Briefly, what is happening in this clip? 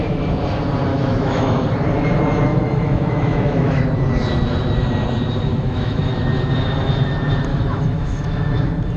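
Airplane passing overhead.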